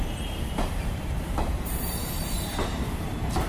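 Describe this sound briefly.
Mhow–Ratlam DEMU (diesel-electric multiple unit) passenger train running past, a steady low rumble broken by several sharp clacks of wheels over rail joints.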